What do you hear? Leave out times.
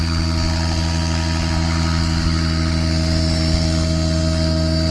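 Radio-controlled model helicopter flying low and setting down on the grass, its motor and rotor giving a steady hum with a high whine.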